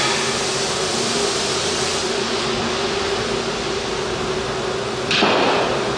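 Oxy-fuel cutting torch flame hissing steadily as it preheats the steel plate, with a steady low hum beneath. About five seconds in there is a sudden louder rush of gas that dies away over a second.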